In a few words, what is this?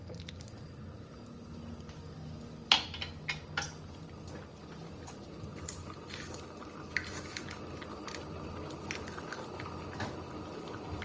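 simmering porridge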